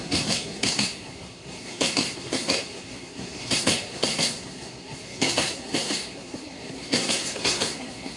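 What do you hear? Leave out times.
JR Freight EF510 electric locomotive and its container wagons passing at speed.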